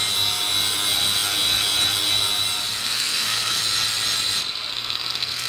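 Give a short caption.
Angle grinder grinding the rusty iron of an axe blade clamped in a vise.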